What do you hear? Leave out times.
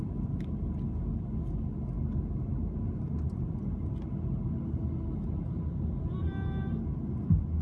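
Steady low rumble of road and engine noise inside a car driving on a paved road.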